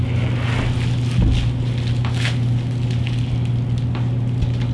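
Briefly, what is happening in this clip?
Crinkling and rustling of bubble wrap and cloth wrapped around a motorcycle handlebar as it is handled.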